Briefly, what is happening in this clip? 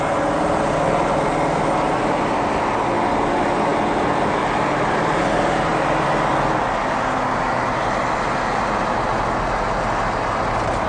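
1970 Chevrolet El Camino SS396's 396 cubic-inch big-block V8, with Hooker headers and Flowmaster mufflers, running as the car drives, with road noise, heard from inside the cab.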